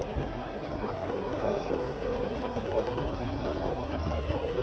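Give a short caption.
Motorcycle engine running steadily at road speed, with wind rushing over the microphone; the sound grows slightly louder as the bike speeds up.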